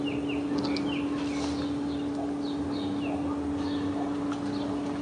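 Steady low hum, with small birds faintly chirping in the background in short falling chirps, several in quick pairs.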